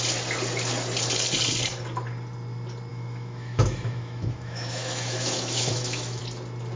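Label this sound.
water faucet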